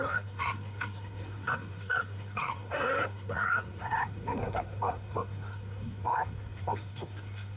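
Young Norwich terrier puppies whimpering and squeaking: a dozen or so short, high calls, some of them wavering, that stop about seven seconds in.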